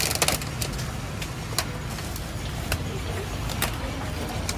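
Busy city street market ambience: a steady low rumble of traffic with scattered sharp clicks and clatters, a short cluster of them about half a second in.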